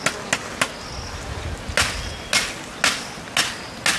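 Chopping strokes of a blade on a green branch: three light taps, then four sharp strikes about half a second apart.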